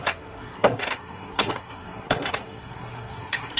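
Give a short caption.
A wooden stick repeatedly whacking an electric hot water bag.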